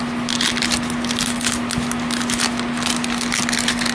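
Plastic-foil wrapper of a Topps baseball card pack crinkling and crackling in irregular bursts as it is handled, over a steady low hum.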